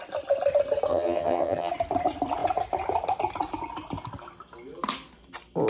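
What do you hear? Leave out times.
Water poured from a plastic bottle into a frosted glass beer mug, the gurgle rising steadily in pitch as the mug fills.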